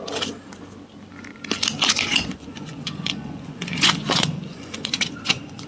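Small plastic snack wrappers being handled and torn open: faint crinkling and tearing in two short bursts, about two seconds in and again around four seconds, with a few scattered crackles between.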